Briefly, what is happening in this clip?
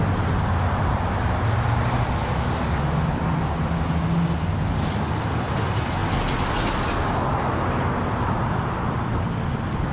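Road traffic crossing a busy intersection: a steady mix of car, pickup and truck engines and tyre noise. Passing vehicles rise and fall throughout, over a constant low engine hum.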